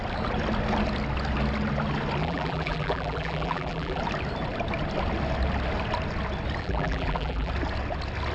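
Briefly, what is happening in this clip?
Water rushing steadily through a Gold Hog sampling sluice, splashing over the riffle matting where gravel is caught.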